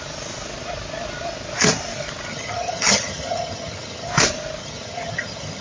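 Three sharp knocks, a little over a second apart, over a faint steady hum.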